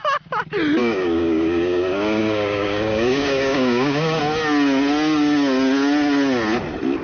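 Dirt bike engine close up from the rider's own bike, revving hard up a steep sand hill: a second of choppy on-off throttle blips, then one long pull with the revs rising and falling, backing off near the end.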